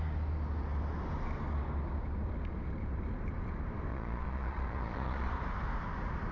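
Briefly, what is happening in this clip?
Steady low rumble of a bicycle rolling along a suburban road, heard through a bike-mounted microphone with a furry windscreen, with road traffic noise swelling and fading several times.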